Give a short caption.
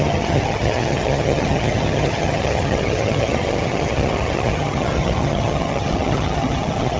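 Kubota M6040SU tractor's diesel engine running steadily at low speed, the tractor standing stuck in mud.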